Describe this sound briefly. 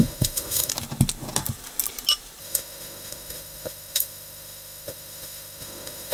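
Thick clear slime being poked and worked with a small plastic spoon and fingers in glass bowls, making sticky clicks and taps.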